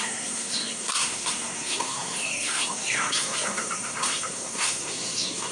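Natural ambience of birds calling, short chirps and falling whistles, over a steady high insect whine, with several sharp clicks, the loudest a little under a second in.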